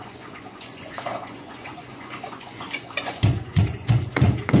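Stone pestle pounding dried anchovies and garlic in a granite mortar: a few light clicks at first, then from about three seconds in a run of dull, regular thuds, roughly three a second.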